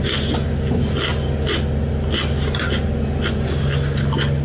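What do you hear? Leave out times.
Close-miked chewing of mouthfuls of rice and dried buffalo-meat curry, with frequent sharp wet mouth clicks and smacks over a steady low hum.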